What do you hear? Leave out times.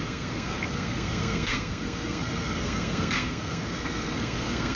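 Steel bar driving a bearing into a purifier's electric-motor coupling housing.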